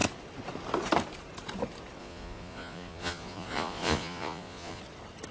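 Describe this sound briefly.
Dry twigs and brush crackling and snapping in irregular sharp clicks as branches are pushed aside and cut with pruning shears.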